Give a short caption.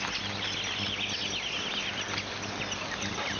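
Birds chirping and trilling in a forest, many short calls overlapping, over a steady low hum.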